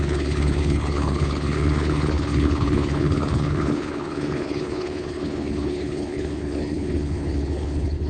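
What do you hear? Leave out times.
Diesel farm tractor engines working under load to pull a trailer stuck in mud.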